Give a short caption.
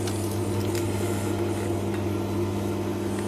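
Electric-motor-driven screw oil expeller running steadily while pressing sacha inchi seeds: a steady hum, broken by three short sharp clicks.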